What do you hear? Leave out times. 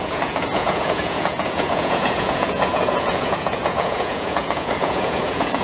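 Western Railway Mumbai suburban local train running past a platform: a steady, loud rush of wheel and carriage noise with many sharp clicks throughout.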